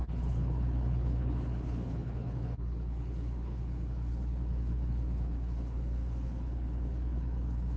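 Motorboat engine running steadily: a loud, deep, continuous drone with water and wind noise on top. Near the end the deepest part drops away and a slightly higher engine hum takes over.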